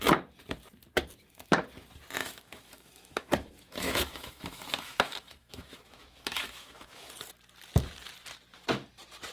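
Plastic end cap being pried and worked off a cardboard mailing tube, with irregular crinkling, scraping and clicking as it comes loose and the packing inside is disturbed. A dull knock about seven and a half seconds in.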